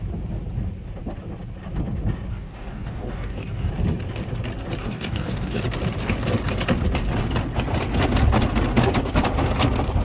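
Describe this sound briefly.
Vintage 1970s Sherman car wash tunnel heard from inside the car: a low rumble with irregular thuds as the cloth washing strips slap the body and roof.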